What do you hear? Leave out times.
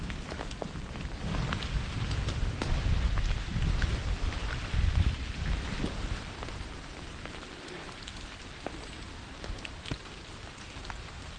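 Rain falling, with many sharp drop ticks close to the microphone over a steady hiss.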